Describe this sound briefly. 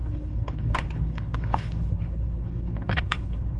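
Irregular light clicks and taps of hard plastic and metal as a recoil starter cover is handled and pressed onto a Husqvarna 371 XP chainsaw, over a steady low hum.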